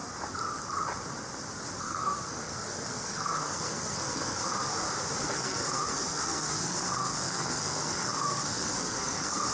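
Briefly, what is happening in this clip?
Steady high-pitched drone of insects.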